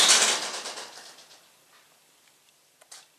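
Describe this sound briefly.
Corrugated steel roller door being rolled up: a metallic rattle in two long runs.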